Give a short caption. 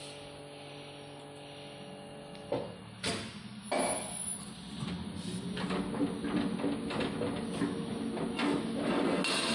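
Paint shaker machine running with a steady motor hum as it shakes a 20-kilo pail of paint.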